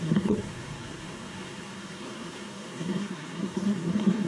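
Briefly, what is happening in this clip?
Hand-turned small screwdriver taking screws out of a cover on an RC rock crawler chassis, with a low, irregular rumbling from hands and arms working right against the microphone and a scatter of small clicks.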